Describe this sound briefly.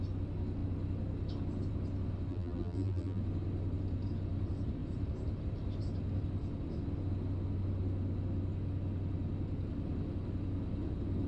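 Tour boat's motor running steadily, a low even drone with faint short high ticks scattered over it.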